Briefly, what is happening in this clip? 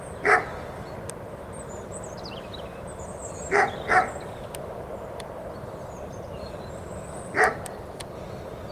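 A dog barking.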